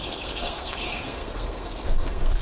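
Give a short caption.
Fingers cracking and picking shell off a fire-cooked hard-boiled egg, giving small scattered clicks.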